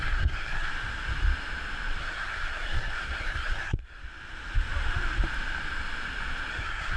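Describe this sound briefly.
Wind buffeting the microphone in irregular low gusts over a steady rushing noise as the jumper dangles on the bungee cord, with a few short sharp clicks.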